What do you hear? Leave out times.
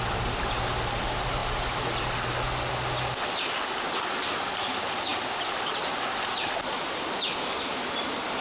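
Outdoor ambience: a steady hiss.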